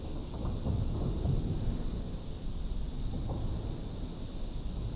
Ln., Sec., Minquan Rd., Zhongli Dist. - Under the highway
Under the highway, Cicada cry, Traffic sound
Taoyuan City, Taiwan, 28 July 2017